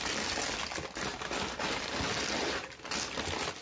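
Wrapping crinkling and rustling in bursts as a sneaker box is unpacked, the packing being pulled back from the shoes.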